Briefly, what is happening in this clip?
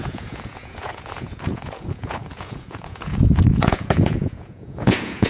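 25-shot 'God of Thunder' consumer firework cake firing.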